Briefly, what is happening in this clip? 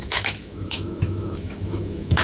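Scissors snipping through a hard clear-plastic blister pack.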